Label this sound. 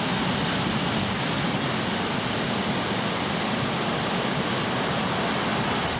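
ocean surf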